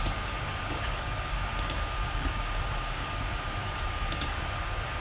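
A few sharp computer mouse clicks, with a close pair about four seconds in, over a faint steady hum and a thin high whine.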